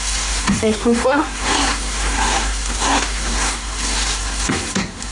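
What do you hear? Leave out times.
Paratha frying in oil in a non-stick pan with a steady sizzle.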